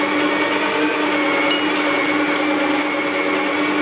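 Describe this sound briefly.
Electric meat grinder running steadily under load, with a constant, even-pitched motor hum as raw meat is forced through its grinding plate.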